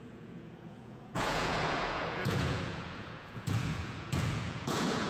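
A basketball hits the hoop about one and a half seconds in, then bounces about four times on the hardwood court, the bounces coming closer together. Each impact echoes around the large gym hall.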